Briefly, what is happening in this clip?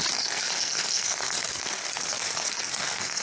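Light rain falling steadily, with scattered small taps and clicks over it.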